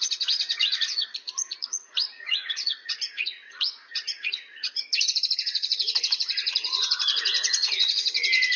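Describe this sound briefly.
Songbird singing continuously: long bursts of rapid, high twittering trills alternate with short runs of quick whistled notes.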